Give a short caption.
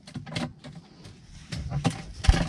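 Wading through shallow water over stones and sweeping scoop nets through it: irregular splashing and sloshing.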